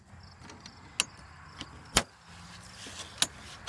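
A few separate sharp knocks and clicks from handling the trailer's metal-trimmed storage chest, its lid and draw latches clacking. The loudest knock comes at the very start, and two clicks close together come near the end.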